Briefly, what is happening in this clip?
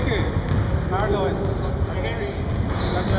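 A basketball bouncing on a hardwood gym floor during a game, with voices of players and onlookers talking and calling out across a large, echoing gym.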